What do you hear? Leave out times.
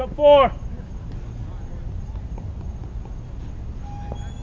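A softball bat striking a pitched ball with a single sharp crack, the loudest sound.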